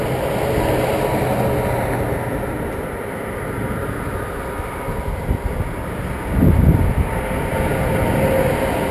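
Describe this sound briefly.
Wind and road noise on a camera mounted on a moving bicycle.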